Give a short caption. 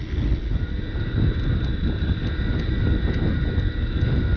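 Riding a bicycle: wind buffeting the microphone and the rumble of rolling over the path, with a faint steady whine throughout.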